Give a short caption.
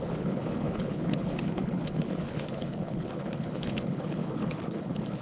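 Wood fire burning in a fireplace: a steady low noise of the flames with frequent sharp crackles and pops scattered irregularly throughout.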